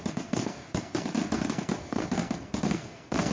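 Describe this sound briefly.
Aerial firework shells bursting in a rapid, continuous barrage, the bangs packed so closely that they run together with hardly a pause.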